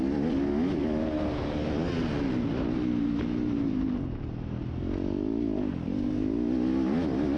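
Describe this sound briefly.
Motocross dirt bike engine heard close up from the rider's helmet camera.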